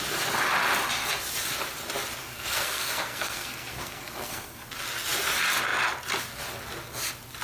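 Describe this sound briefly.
Soapy sponges squeezed and wrung by hand in suds: wet squelching and crackling foam, coming in swells, with a few sharp clicks.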